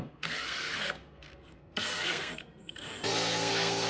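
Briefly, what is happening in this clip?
Makita cordless drill/driver driving screws to mount a steel sub panel. It runs in several short bursts with clicks and clatter between them.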